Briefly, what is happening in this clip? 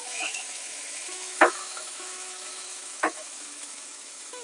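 Whole masala-marinated fish sizzling as it shallow-fries in mustard oil in a frying pan, being turned over with a metal spatula.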